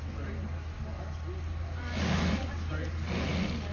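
Chevrolet Blazer SUV engine idling, a steady low hum, with two short noisy rushes about two and three seconds in.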